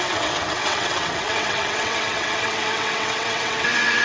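Compact countertop blender running steadily, its motor humming as the blades grind green grapes and kale into juice.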